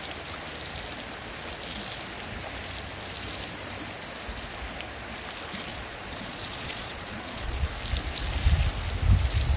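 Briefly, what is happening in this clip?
Water from a plastic watering can's rose spraying onto loose soil in a steady hiss.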